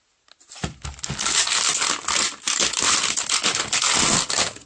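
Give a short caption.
Plastic packaging wrap being torn and peeled off a toy container, with crinkling of the film.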